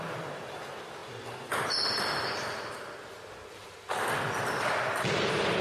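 Table tennis ball being struck by bats and bouncing on the table, echoing in a large hall. There are sharp hits about two seconds in, again around four seconds and once more about five seconds in, as a serve and return start a rally.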